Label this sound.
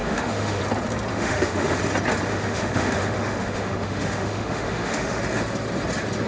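snowplow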